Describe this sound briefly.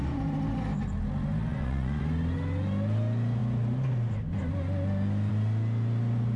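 Car engine accelerating, heard from inside the cabin.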